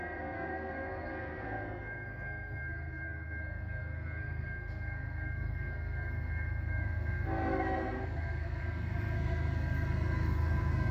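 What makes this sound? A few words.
train horn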